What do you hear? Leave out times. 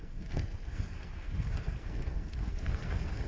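Wind rumbling on the microphone of a mountain bike's riding camera, with the bike rattling over a rough dirt singletrack and scattered clicks and knocks from the frame and drivetrain.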